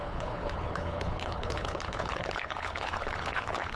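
A crowd clapping outdoors: scattered claps that thicken into steady applause after about a second, over a steady low hum.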